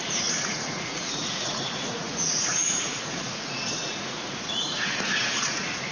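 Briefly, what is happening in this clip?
Forest ambience: many short, high bird chirps and calls, some gliding up or down, over a steady hiss.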